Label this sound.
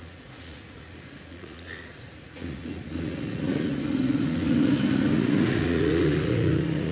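engine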